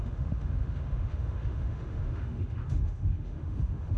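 Car cabin noise while driving: a steady low rumble of engine and tyres on the road, with faint, evenly spaced ticks.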